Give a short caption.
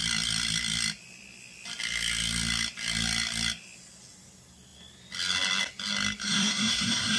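Foredom flex-shaft rotary tool with a small burr grinding into the soft crankcase of a Homelite XL922 chainsaw, trenching the transfer passages. The cutting comes in passes with short stops, a steady high whine and the motor's hum running through it.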